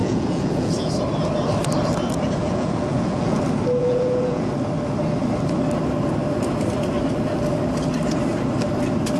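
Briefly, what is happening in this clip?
Steady in-flight cabin drone of a Boeing 737 heard from a window seat over the wing: engine and airflow noise with a steady hum.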